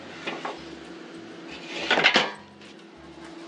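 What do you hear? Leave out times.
Metal clanking of a steel RV stabilizer jack's arms and frame being handled on a wooden bench.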